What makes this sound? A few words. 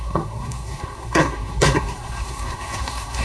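handling noise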